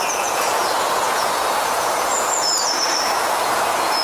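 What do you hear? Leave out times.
Small songbirds singing, many short high chirps and trills over a steady background hiss.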